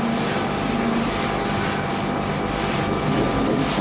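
Steady room hum and hiss, with the soft rubbing of a duster wiping writing off a whiteboard.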